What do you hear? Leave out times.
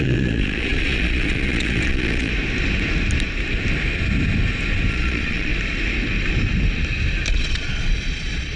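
Zip-wire trolley running fast along its steel cable: a steady whirring hiss mixed with wind rushing over the microphone.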